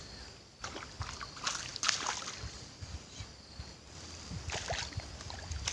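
Hooked snakehead thrashing and splashing at the water's surface as it is drawn to the bank, in several irregular bursts of sloshing.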